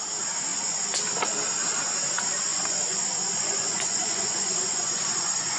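A steady, high-pitched chorus of insects droning in the forest, with a few faint sharp ticks about one, one and a half, two and a half, and four seconds in.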